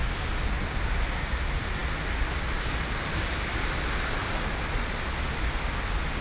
Jianguo N. Rd., Taipei - walking on the Road
walking on the Road, Traffic Sound, Motorcycle Sound, Pedestrians on the road, Binaural recordings, Zoom H4n+ Soundman OKM II
Zhongshan District, Taipei City, Taiwan, 8 February 2014, 14:26